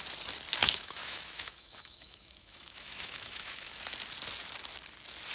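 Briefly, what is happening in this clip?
Rustling and crackling of dry forest-floor litter, twigs and grass as someone moves through the undergrowth, in irregular surges.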